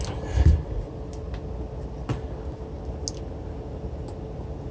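Scattered clicks and light knocks of metal parts and tools being handled while a three-phase alternator is taken apart, with one louder knock just under a second in and another near the end.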